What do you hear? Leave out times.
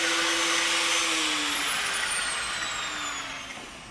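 Angle grinder cutting steel on a muck spreader's flail rotor, throwing sparks.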